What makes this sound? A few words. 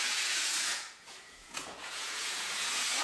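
drywall knife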